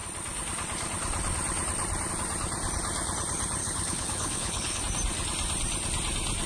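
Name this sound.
ambience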